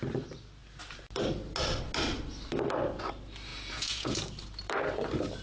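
A run of irregular hammer taps, roughly two a second, on a cam-type stud extractor's half-inch square drive, knocking the tool off a stud it has locked onto.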